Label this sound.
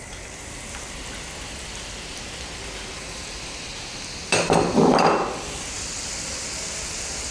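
frying food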